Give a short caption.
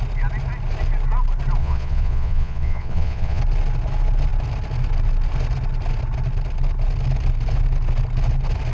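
Steady wind rush on the camera microphone over the Honda Gold Wing GL1800's flat-six engine, riding at road speed. The sound is a constant heavy low rumble.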